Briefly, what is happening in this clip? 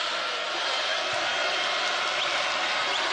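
Steady crowd noise filling a basketball gym while a basketball is bounced on the hardwood court before a free throw.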